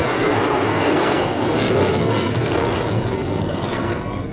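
F-16 Fighting Falcon fighter jet in flight, its jet engine noise loud and steady, then fading near the end as the jet draws away.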